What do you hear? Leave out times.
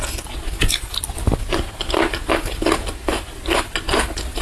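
Close-miked mouth sounds of a person eating rice and fish by hand.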